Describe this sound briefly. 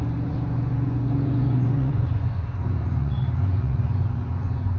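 A steady low engine hum.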